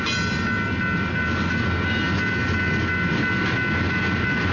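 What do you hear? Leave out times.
Empty Union Pacific flatcars of a work train rolling past at a grade crossing: steady wheel and rail rumble with some clicking and a couple of sharp clanks early on. Over it the crossing bell rings steadily.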